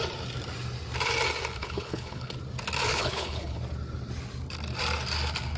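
Rustling and crunching in four short, irregular bursts as a corn and goat-feed mix is poured out into plastic feed troughs.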